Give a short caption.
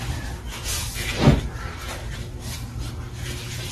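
Knocks and rustles of hands handling a particle-board dresser drawer and a paper towel, over a steady low hum.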